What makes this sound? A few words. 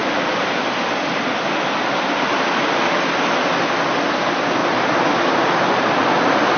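train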